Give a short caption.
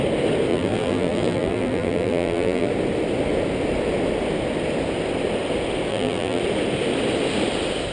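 Ocean surf washing through shallow water, waves breaking and foaming in repeated surges, with low rumble of wind on the microphone.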